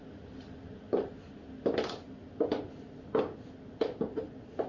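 Footsteps in high heels: a run of short, irregular knocks on the floor, one or two a second, starting about a second in.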